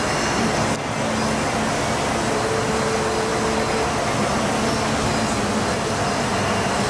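Steady, loud mechanical din of brewery machinery, with a brief dip about a second in.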